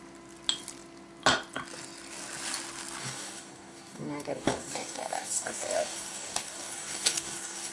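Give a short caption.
Thin plastic shopping bag rustling and crinkling as hands dig through it, with scattered sharp clicks and clinks of small glass pieces, a few of them standing out loud.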